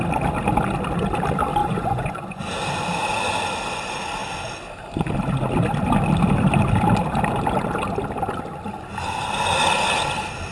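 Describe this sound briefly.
Scuba diver breathing through a regulator underwater.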